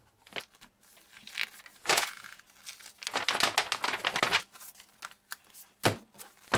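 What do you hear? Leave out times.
Plastic building bricks and their packaging being handled.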